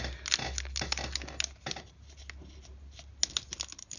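Foil booster pack wrapper crinkling and tearing as it is handled and opened, a run of sharp crackles with a denser cluster about three and a half seconds in.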